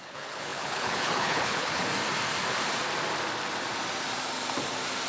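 Bavarian S 3/6 express steam locomotive venting steam with a steady loud hiss, swelling up in the first half second and then holding even.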